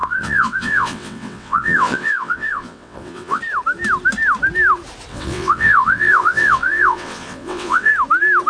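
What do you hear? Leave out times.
A person whistling to call racing pigeons into the loft: short rising-and-falling notes in quick groups of three to five, repeated over and over.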